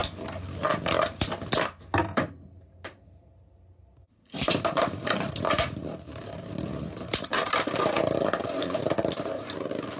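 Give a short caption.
Beyblade Burst spinning tops rattling and clacking around a plastic Beystadium as they spin and collide, in two long bouts of clatter with sharp knocks.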